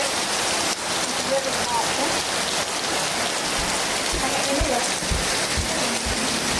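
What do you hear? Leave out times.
Heavy rain pouring down steadily.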